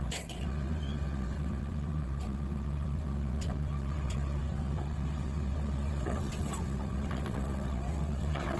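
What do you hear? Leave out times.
Diesel engine of a JCB 3DX backhoe loader running steadily under load as it dumps soil into a tractor trolley and digs again, with a few sharp knocks from the bucket and arm.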